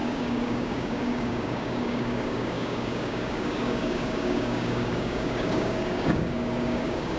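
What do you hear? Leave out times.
Helsinki metro train standing at an underground platform, its electrical equipment and ventilation giving a steady rumbling hum.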